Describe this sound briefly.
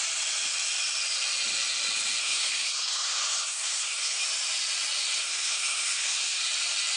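Electric grinder cutting steel under the rear of a Nissan Hardbody pickup by the rear axle, throwing sparks.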